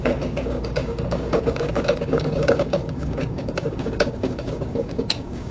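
Screwdriver turning the worm screw of a hose clamp on a rubber flexible coupling, tightening it: a steady run of small, irregular clicks and ticks.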